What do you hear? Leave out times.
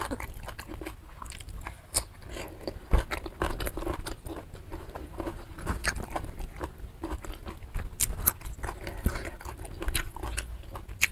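Close-miked eating sounds of a person chewing a rice meal eaten by hand, with many irregular sharp, wet mouth clicks.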